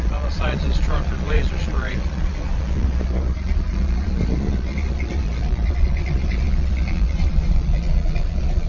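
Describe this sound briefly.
Ford 400 V8 idling steadily with a low, even rumble through dual Flowmaster exhausts.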